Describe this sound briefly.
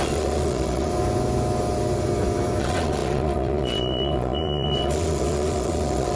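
Cabin sound of a Solaris Urbino 18 articulated bus standing still, its Cummins ISL G natural-gas engine idling steadily.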